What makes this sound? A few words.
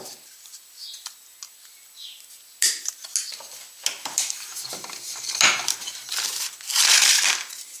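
hand file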